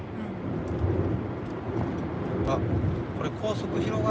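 Road and engine noise inside a moving van's cabin: a steady low rumble. A voice joins in faintly near the end.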